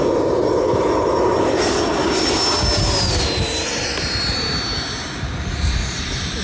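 Freewing F-22 RC jet's 90mm electric ducted fans whining at high power over a rushing of air during takeoff and climb-out. The whine's pitch drops a little after three seconds in, and the sound eases off toward the end.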